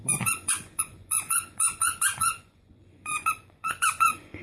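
Spiky squeaky dog toy being squeezed over and over: a quick run of about ten short, high squeaks, a brief pause, then about five more.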